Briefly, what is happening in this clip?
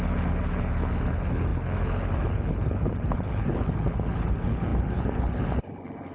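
Motorcycle engine running steadily while riding.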